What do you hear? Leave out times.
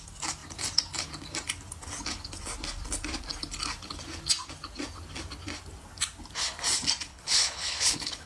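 Close-miked eating sounds: wet chewing and slurping of noodles.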